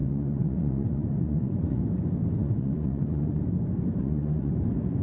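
Steady low rumble of a jet airliner's cabin noise in flight, engine and airflow noise heard from inside the cabin by the window.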